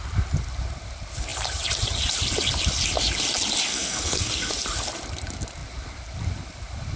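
Water spraying from a garden hose, a steady hiss that grows much louder and splashier for about four seconds in the middle, with scattered sharp splatters as the spray strikes an alpaca's muzzle while it drinks.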